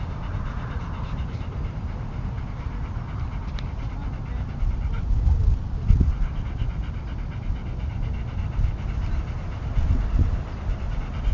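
A dog panting, with irregular low rumbles of wind buffeting the microphone that grow stronger from about four and a half seconds in.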